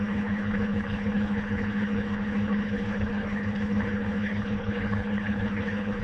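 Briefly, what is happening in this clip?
Washing machine running with its drum turning, heard from inside the drum: a steady motor hum over a fast, even rumble.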